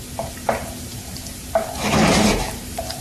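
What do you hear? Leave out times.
Chopped onion frying in oil in a cast-iron skillet.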